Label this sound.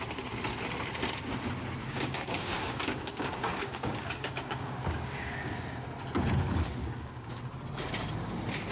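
garbage truck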